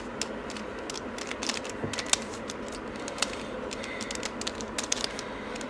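Mirror cube (a shape-shifting 3x3 puzzle cube) being turned by hand: irregular plastic clicks and clacks as its layers rotate and snap into place, over a steady hiss.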